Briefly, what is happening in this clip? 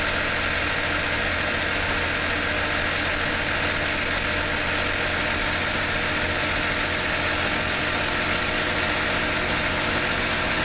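City bus diesel engine running steadily, heard loud inside the passenger cabin through the open engine hatch.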